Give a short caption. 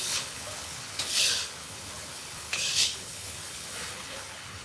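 Stir-frying in a wok.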